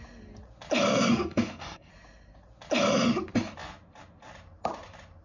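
A young woman coughs twice, about two seconds apart, then two sharp clicks follow near the end.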